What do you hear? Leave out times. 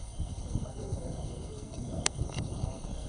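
Wind buffeting the microphone with an uneven low rumble, over the faint, wavering high whine of a radio-controlled model airplane's motor flying overhead.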